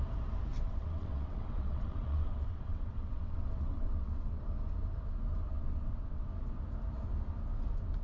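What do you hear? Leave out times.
Mercedes-Benz Travego coach driving at cruising speed, heard from inside at the front of the cabin: a steady low engine and road rumble with a constant hum over it.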